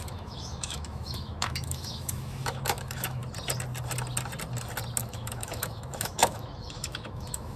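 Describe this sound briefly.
Hand socket ratchet clicking in quick runs as the bolts holding a motorcycle's rear-set footrest bracket are undone. Later it gives way to only scattered clicks and taps.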